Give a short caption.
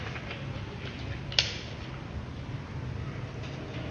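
Scissors snipping paper slips and paper being handled: scattered short snips and clicks.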